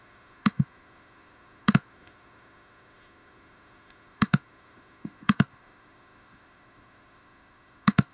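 Computer mouse button clicks: five separate clicks, each a quick press-and-release pair, spaced irregularly a second or more apart, over near silence.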